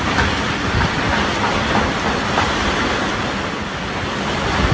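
Heavy rain falling steadily, an even hiss with scattered drops ticking.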